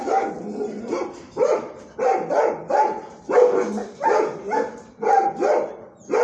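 Dog barking over and over, about a dozen barks at roughly two a second.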